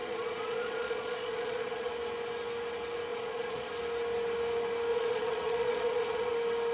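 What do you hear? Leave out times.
A steady hum on one even, mid-pitched tone, with a few faint clicks.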